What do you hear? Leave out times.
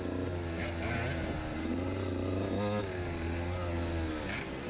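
Husqvarna WR 125's 125cc two-stroke engine, an enduro motorcycle ridden on a rough trail. Its pitch climbs and drops again and again with the throttle, with short stretches at steady revs between.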